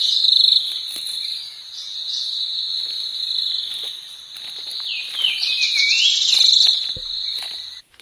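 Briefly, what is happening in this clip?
Insects trilling steadily and high in a rice field.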